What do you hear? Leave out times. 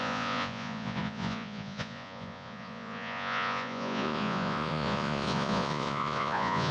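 Rally car engine revving hard, its pitch climbing and dropping again and again through gear changes and lifts.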